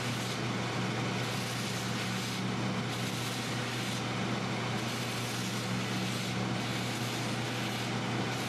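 Bench sanding drum running steadily while the bottom of a thermoplastic test socket is held against it, grinding down and roughing up the plastic so glue will bond to it. A steady whir with a low hum underneath.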